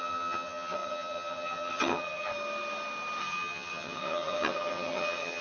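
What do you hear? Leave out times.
Canister vacuum cleaner running with a steady high motor whine, with scattered knocks and scrapes as its nozzle is pushed over the floor.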